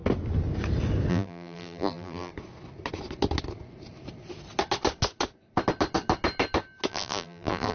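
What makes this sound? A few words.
tool strikes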